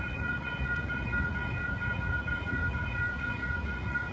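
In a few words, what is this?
crossing bell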